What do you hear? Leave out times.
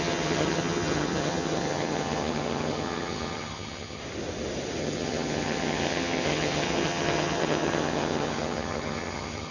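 Sea waves breaking.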